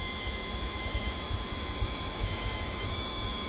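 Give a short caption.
Electric hydraulic pump of a scale RC Mercedes-Benz Actros 8x8 tipper truck whining at a steady pitch while the raised tipper body is lowered.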